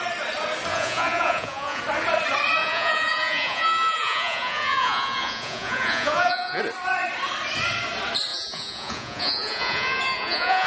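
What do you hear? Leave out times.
Basketball bouncing on a hardwood gym floor during play, with many short sneaker squeaks and voices calling out, all echoing in a large gym.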